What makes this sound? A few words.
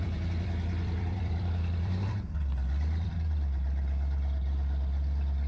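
car engine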